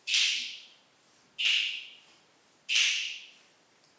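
Three evenly spaced 'pssh' snare hits made with the mouth, a beatboxed beat counting in a rap. Each one starts sharply and fades over about half a second.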